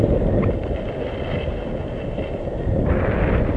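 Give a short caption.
Wind buffeting the microphone of a camera carried down a ski slope, mixed with the hiss and scrape of skis sliding over packed snow, swelling and fading as speed and turns change.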